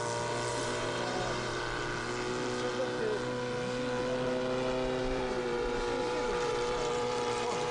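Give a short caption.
Radio-controlled scale model de Havilland Chipmunk flying, its engine and propeller droning steadily.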